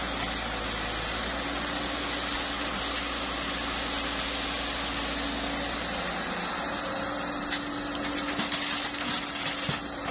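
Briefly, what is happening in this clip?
Caterpillar E120B hydraulic excavator at work: its diesel engine runs steadily under a hum that drops out and comes back several times. Rock and dirt crunch, with scattered sharp knocks, as the bucket digs and dumps.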